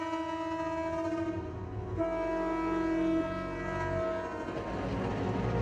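Diesel locomotive's air horn sounding two long blasts, the second starting a little after one and a half seconds in. Then the locomotive and coaches rumble and clatter past close by.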